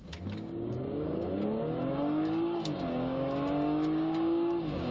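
A 2016 BMW 340i xDrive's 3.0-litre turbocharged inline-six accelerating hard from a standstill, heard from inside the cabin. The engine note climbs steeply, drops at an upshift of the eight-speed automatic about three seconds in, then climbs again and drops at a second upshift near the end.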